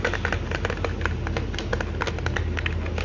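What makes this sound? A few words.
tapping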